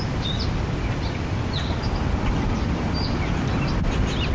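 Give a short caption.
Outdoor ambience: a steady low rumble with short, faint chirps of small birds scattered through it.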